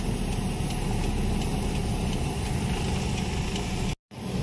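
Car engine and road noise heard from inside the cabin while driving, a steady low rumble. It cuts out for a split second near the end, then returns.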